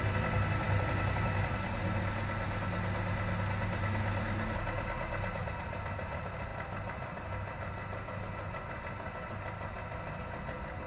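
Metal lathe running under power while a twist drill held in the tailstock chuck is fed into the spinning workpiece: a steady machine hum with a high whine, slowly getting quieter. Near the end the lathe is switched off and the whine cuts out.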